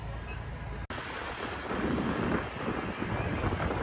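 Wind buffeting the microphone, with a low rumble of road traffic beneath it; the sound cuts out for an instant about a second in, then the wind noise swells in gusts.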